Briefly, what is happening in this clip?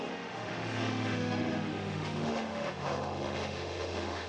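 Propeller-driven aerobatic aircraft's engine running overhead.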